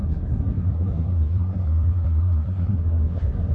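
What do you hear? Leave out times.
Inside a moving tram: a steady rumble of wheels on rails.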